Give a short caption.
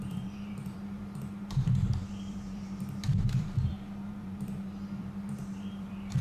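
Computer keyboard and mouse clicks as objects are rotated in Blender, in about five short clusters of low thuds and clicks, over a steady low hum.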